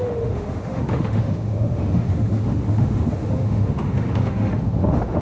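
Roller coaster train running fast along its track: a steady low rumble with scattered rattles, the clatter growing busier near the end, and wind buffeting the microphone.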